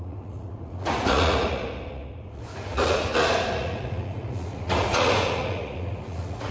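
A karateka's kata techniques: sharp snaps of the karate gi with thuds of bare feet on foam mats, about seven in all, several in quick pairs, each with a short echo, over a steady low hum.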